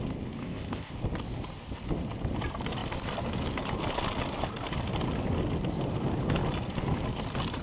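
Wind buffeting the microphone over the crunch of mountain-bike tyres rolling fast on a dry, rocky dirt trail, with frequent small clicks and knocks from the bike rattling over the bumps.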